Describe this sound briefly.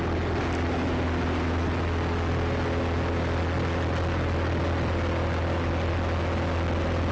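Rayco 20-inch wood chipper running loud and steady at full speed while a small pine tree is fed through it, the engine holding its speed under the load.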